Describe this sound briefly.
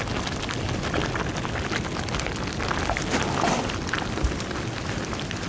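Wood fire crackling with a steady hiss and scattered small pops under a cast-iron Dutch oven of simmering pasta sauce.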